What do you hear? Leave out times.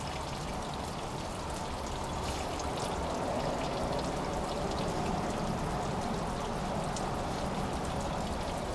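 Small drip waterfall: thin streams of water dripping and trickling down a mossy rock face. It makes a steady, rain-like patter with a few sharper drip ticks.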